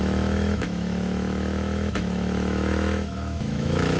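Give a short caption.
KTM 890 Duke's parallel-twin engine running full-throttle pulls on a chassis dyno, through an MIV slip-on exhaust with its noise-reduction insert fitted and no catalytic converter.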